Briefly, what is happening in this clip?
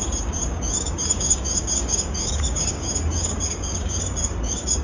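A dense chorus of insects chirping in rapid, high-pitched pulses, with a few brief gaps, over a steady low rumble.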